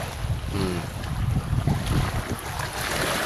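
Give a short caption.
Wind buffeting the microphone over water lapping against a concrete seawall and a foam raft, a steady low rumble that swells and eases in gusts.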